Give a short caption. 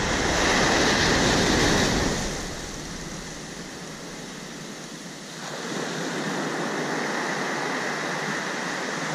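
Ocean surf breaking and washing up the beach in repeated swells of hiss.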